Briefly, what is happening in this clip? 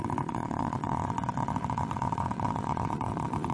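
Babetta 210 moped's small two-stroke single-cylinder engine idling low with a touch of throttle, running steadily through an Akrapovič silencer.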